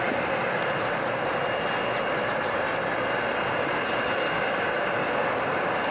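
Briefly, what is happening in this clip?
A steady, unbroken outdoor background roar of distant traffic, with a faint steady high tone over it.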